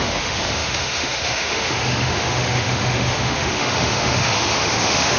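Small lake waves breaking and washing up a sandy shore, a steady rushing noise, with a low steady hum joining about one and a half seconds in.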